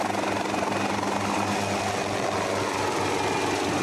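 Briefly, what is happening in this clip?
Light helicopter's engine and rotor running steadily, with a fast, even rotor beat.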